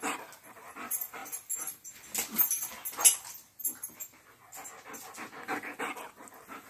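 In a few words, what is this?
dog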